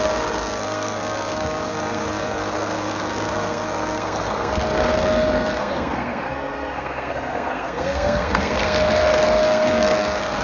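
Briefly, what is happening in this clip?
An RC snowblower's 3660 brushless motor spinning its impeller with a steady high whine.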